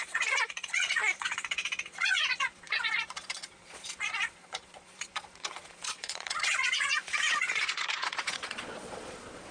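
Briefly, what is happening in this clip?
Steel dado blade chippers, arbor washer and nut clinking and scraping against each other and the table saw's cast-iron top as a stacked dado set is taken apart and rebuilt on the saw arbor. The clatter comes in quick, irregular strokes.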